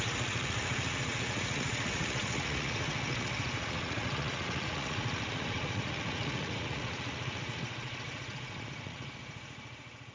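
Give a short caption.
A small boat's engine running steadily.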